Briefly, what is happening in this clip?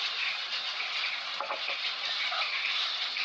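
A steady, rain-like hiss, even throughout, with no voice over it.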